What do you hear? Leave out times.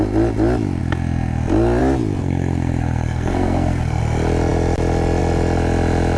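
Honda Monkey with a 181cc big-bore kit, its single-cylinder engine revving up and down several times under throttle.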